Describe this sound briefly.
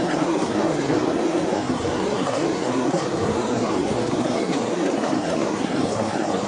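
Floodwater rushing down a street in a loud, steady torrent, churning with debris.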